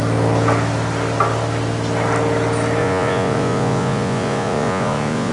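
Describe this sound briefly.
Light single-engine propeller plane, a Cessna, droning steadily as it flies high overhead: an even hum with several overtones.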